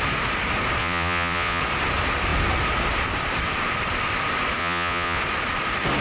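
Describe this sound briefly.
Heavy tropical downpour with strong gusting wind: a loud, steady rushing of rain and wind, with a thin steady whine underneath.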